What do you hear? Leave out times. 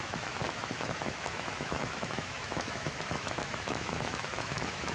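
Steady rain falling through tree leaves, a dense even hiss of drops.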